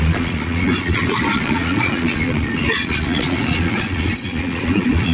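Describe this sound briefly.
Freight train tank cars rolling past: a steady rumble of steel wheels on the rails.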